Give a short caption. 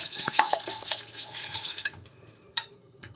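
Metal spoon stirring thick gram-flour batter in a stainless steel pot, with irregular clinks and scrapes against the pot's sides and bottom.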